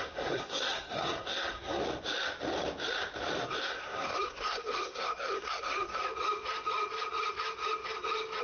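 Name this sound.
hand saw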